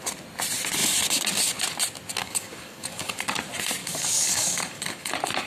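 A sheet of origami paper being handled and folded by hand: crisp crackles and rustles as it is pressed and creased, with a longer brushing rustle about four seconds in.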